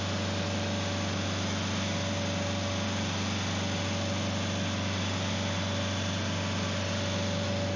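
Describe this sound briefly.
Rayco RG50 stump grinder's engine running steadily as the machine is driven, with a thin steady whine over the low drone that breaks off briefly now and then.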